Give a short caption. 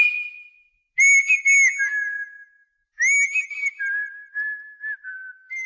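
A whistled tune.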